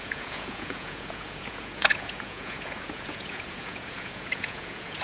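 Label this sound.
keepnet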